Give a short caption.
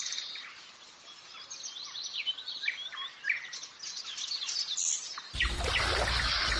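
Small birds chirping and singing.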